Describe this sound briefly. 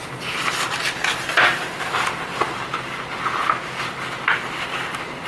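A sheet of 80 g/m² paper rustling and crinkling as it is folded over and the crease pressed flat by hand, with a few sharp crackles.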